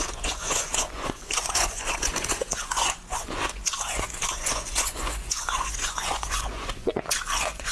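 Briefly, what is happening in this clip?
Crushed ice being crunched and chewed close to a clip-on microphone: a continuous, dense crackle, with a metal spoon digging through the ice in the bowl.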